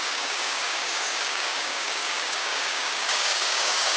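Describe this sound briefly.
Steady rushing of falling water.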